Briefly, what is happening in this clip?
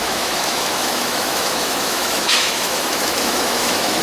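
Hot oil sizzling steadily as round doughnuts deep-fry in a pot.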